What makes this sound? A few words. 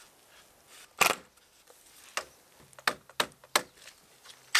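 wooden board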